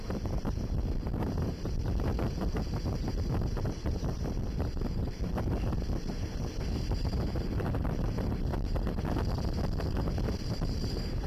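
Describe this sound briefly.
Wind buffeting a microphone held at the open window of a moving passenger train, over the rumble and clatter of the carriage's wheels on the rails.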